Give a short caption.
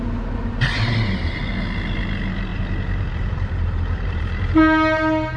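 Steady low rumble of idling outboard motors on bass boats waiting in a lock chamber.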